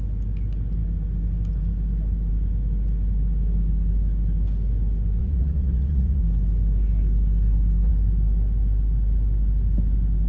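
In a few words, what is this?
engine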